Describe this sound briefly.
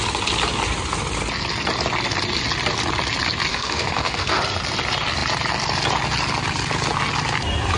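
Busy street-side noise: a steady low hum and hiss of running machinery and traffic, with a few light knocks and clicks.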